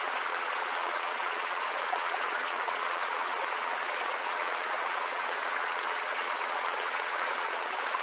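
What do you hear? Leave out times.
A small rocky stream running and splashing over low ledges, a steady even rush of water.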